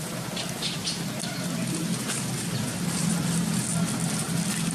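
Leaves and vine stems rustling, with scattered light clicks and ticks, as a baby macaque grabs and climbs among them. A sharp click comes about one and a half seconds in and a louder one near the end, over a faint steady low hum.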